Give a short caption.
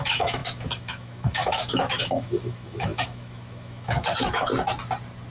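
Typing on a computer keyboard: quick key clicks in several bursts with short pauses between them.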